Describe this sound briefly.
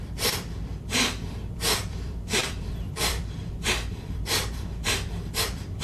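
Kapalabhati breathing: short, forceful exhalations through one nostril while the other is held closed, each puff driven by pulling in the belly.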